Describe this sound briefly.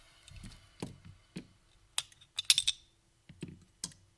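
Small steel parts of a Glock pistol slide being handled and taken apart by hand: scattered clicks, taps and metallic clinks.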